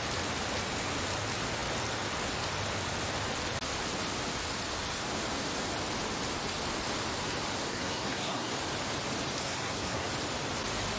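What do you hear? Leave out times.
Heavy rain mixed with hail pouring down in a hailstorm, a steady hiss.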